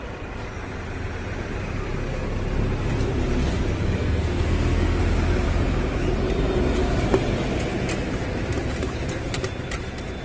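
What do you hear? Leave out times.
A motor vehicle passing close by.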